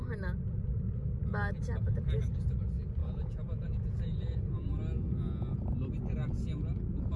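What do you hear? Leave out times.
Steady low rumble of a moving car's engine and tyres on the road, heard from inside the cabin.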